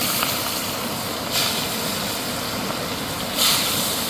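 Fish frying in hot oil: a steady sizzle that swells into louder hissing surges about every two seconds.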